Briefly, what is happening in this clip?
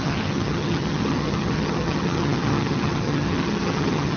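Steady rushing of floodwater.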